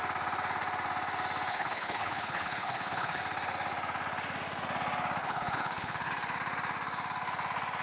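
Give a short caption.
A VST Shakti 130 DI power tiller's single-cylinder diesel engine runs steadily under load as the walk-behind tiller works the soil.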